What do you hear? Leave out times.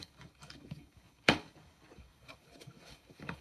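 Cardboard box being opened by hand: scattered knocks, scrapes and flap noises.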